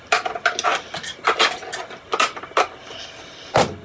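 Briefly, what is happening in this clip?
Irregular clicks, taps and knocks of a toy figure being handled.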